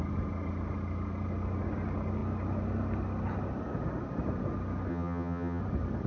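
Engine of a road vehicle running steadily as it drives along, a constant low drone with road noise.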